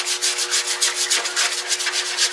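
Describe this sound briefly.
A brush scrubbing an aluminum shield in a solvent parts washer, rapid rubbing strokes.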